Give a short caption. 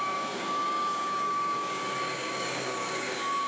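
Royal 883 upright vacuum cleaner running while being pushed over carpet: a steady high motor whine over a loud rush of air.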